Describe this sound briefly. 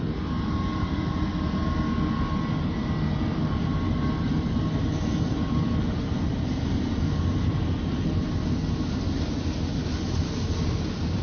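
Steady low mechanical drone with several steady tones running through it, from a working asphalt mixing plant.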